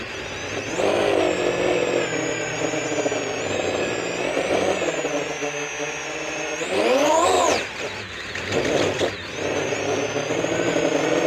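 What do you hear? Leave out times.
The brushless motors and propellers of a 10-inch freestyle FPV quadcopter whining in flight, the pitch shifting with throttle.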